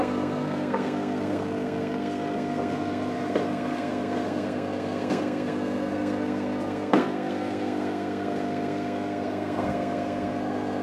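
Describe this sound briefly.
Steady hum of an aquarium air pump, with water bubbling from the air stone in the tank. A few faint clicks come through.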